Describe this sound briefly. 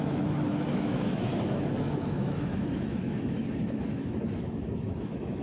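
Passenger coaches of an Indian Railways superfast express train rolling past close to the rails at speed. The wheels make a loud, steady rumble on the track, with a few faint clicks.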